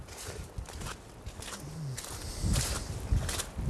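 Footsteps of a person walking on slushy, snow-patched asphalt: a string of soft steps at a walking pace.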